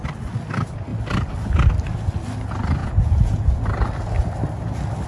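Hoofbeats of a horse cantering on grass, dull strikes about twice a second.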